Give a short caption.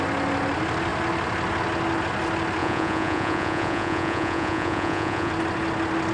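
Cummins 6.7L ISB diesel engine of a Dodge 5500 bucket truck running steadily while powering the hydraulics of its Altec boom as the boom moves.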